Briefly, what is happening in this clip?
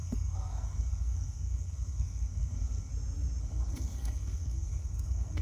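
Steady high-pitched insect chorus over a low rumble, with scattered faint ticks.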